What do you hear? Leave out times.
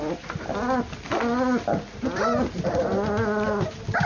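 Four-week-old puppies whining and whimpering: a string of short, wavering cries, one after another.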